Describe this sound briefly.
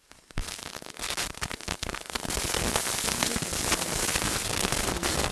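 Loud crackling and rustling noise on a handheld interview microphone, covering the voice.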